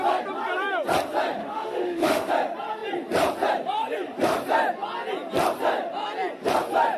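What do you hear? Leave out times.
A crowd of mourners doing matam.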